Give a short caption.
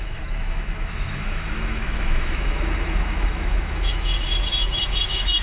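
A large vehicle's engine running with a steady low rumble, heard from inside its cab in slow street traffic.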